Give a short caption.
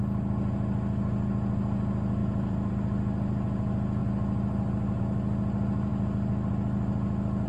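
Miele Professional PW 6065 Vario washing machine in its final spin, the drum held at a steady reduced speed because the load is too unbalanced for full speed. The motor and drum give a steady hum with a few constant tones.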